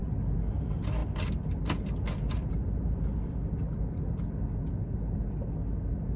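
Eating and food-handling noises: a quick run of sharp clicks and crackles starting about a second in, with a few fainter ones later, over a steady low rumble.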